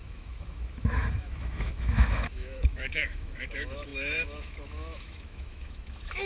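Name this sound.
wind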